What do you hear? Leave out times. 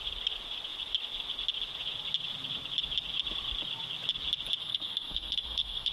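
Frogs calling in a chorus: a steady, high-pitched, rapidly pulsing trill that goes on without a break, over a low rumble that comes and goes.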